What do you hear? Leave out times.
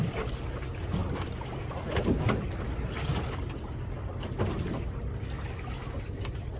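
Steady low rumble of wind on the microphone aboard a small boat at sea, with scattered light knocks through it.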